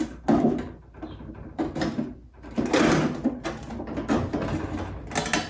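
Sheet-metal vent flange being slid and pressed into place on a microwave's metal back panel: a string of irregular clicks, knocks and scrapes, the loudest about two and a half seconds in.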